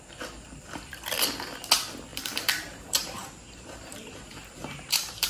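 Crisp panipuri shells crackling and crunching as they are broken open and eaten, with chewing. The sound is a scatter of short, sharp cracks: several in the first half and a quick cluster of three about five seconds in.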